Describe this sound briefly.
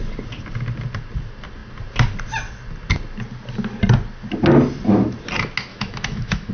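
Handling noise as a USB cable is moved and plugged into a different port on a computer: scattered clicks and knocks.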